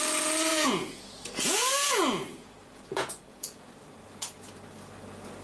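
Pistol-grip pneumatic tool running free at high speed, a steady whine with a hiss of exhaust air, winding down after about a second and a half; a second short burst follows that spins up and winds down again. A few light metallic clicks follow as parts are handled.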